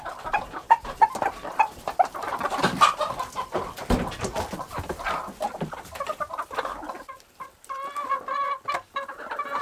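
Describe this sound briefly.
A flock of backyard chickens clucking and calling as they crowd a wooden trough to peck at salmon carcasses.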